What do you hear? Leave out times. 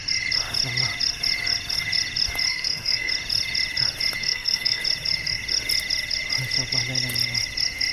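Night insects, crickets among them, calling steadily in a tropical forest: several high shrill trills layered together, one pulsing at a fast, even rate.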